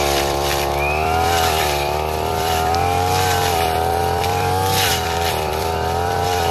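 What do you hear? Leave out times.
Stihl brush cutter engine running at high revs.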